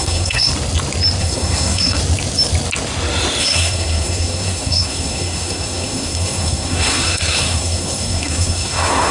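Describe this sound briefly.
Close-miked eating sounds of grilled clams: wet chewing and slurping, with sharp clicks of wooden chopsticks.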